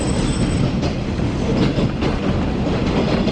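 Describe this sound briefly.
Interior of a KiHa 40 series diesel railcar under way: a steady rumble of wheels on rail and the diesel engine.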